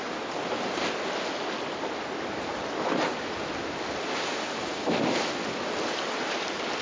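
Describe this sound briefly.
Steady rush of wind and breaking surf on the microphone, with a few short, sharp splashes along the way.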